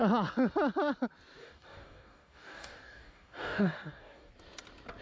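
A mountain biker's breathy vocal sounds: a quick run of four or five short voiced breaths, then about three and a half seconds in a single falling sigh, over faint riding noise.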